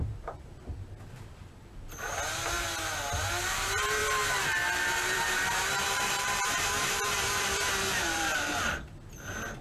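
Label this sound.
drill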